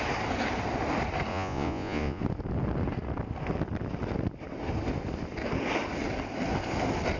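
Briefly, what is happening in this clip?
Continuous rush of wind buffeting the microphone, mixed with the hiss and scrape of a snowboard sliding over packed snow during a run.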